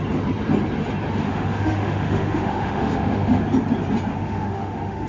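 Passenger train rolling slowly past, a steady low rumble and hum from the coaches' wheels and running gear on the rails.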